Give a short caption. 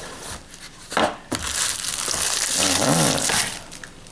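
Plastic packaging crinkling and rustling in irregular bursts as a knife and its sheath are unwrapped, with a few sharp knocks from handling.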